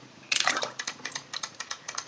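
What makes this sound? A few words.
clicking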